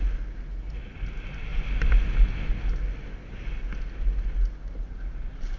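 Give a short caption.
Downhill mountain bike ridden fast on a dry dirt trail.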